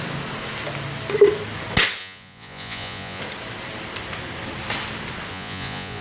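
Handling a roll of plastic sealing film and its blue plastic reel holder: a knock about a second in, then a sharp snap, followed by a few light ticks and clicks.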